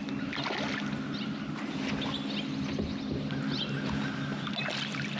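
Steady low hum of a bass boat's bow-mounted electric trolling motor, with scattered short clicks over it.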